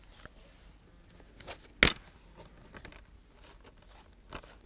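Plastic DVD case being handled: scattered light clicks and rustles, with one sharp plastic snap about two seconds in.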